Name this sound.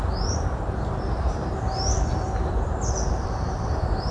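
bird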